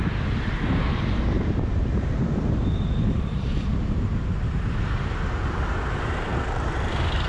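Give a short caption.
Steady road and traffic noise from a vehicle moving along a busy city street, with a low rumble throughout and a few brief high beeps.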